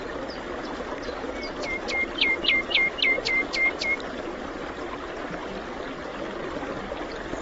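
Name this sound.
birds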